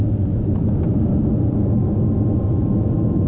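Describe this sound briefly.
Boeing 777-200ER's Rolls-Royce Trent 892 engines and airframe rumbling, heard inside the cabin during the landing rollout as the jet slows on the runway.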